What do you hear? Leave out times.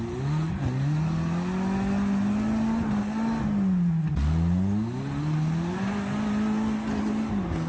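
Suzuki Samurai's engine revving hard again and again.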